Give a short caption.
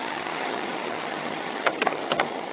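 Ocean surf breaking and washing up a sandy beach, a steady rushing wash.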